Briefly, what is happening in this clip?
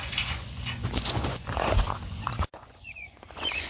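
Irregular light clicks and knocks of hand work on a steel trailer frame and its bolts, over a steady low hum.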